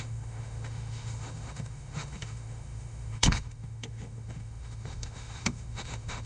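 Light clicks and taps of a hand tool on metal under a car's dash as it works at the retaining clip where the brake pedal joins the brake booster pushrod, with one sharp click about three seconds in and a run of small clicks near the end, over a steady low hum.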